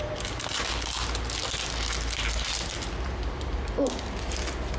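Plastic wrapper of a Panini football card pack crinkling and tearing as it is opened, a run of rustles lasting about two and a half seconds. Two short vocal sounds follow near the end.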